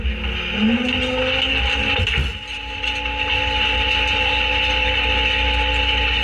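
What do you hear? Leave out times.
Autocar Leach rear-loader garbage truck running its hydraulic packer, with a steady machine drone and whine.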